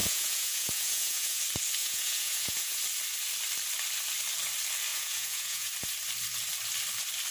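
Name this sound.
frying onions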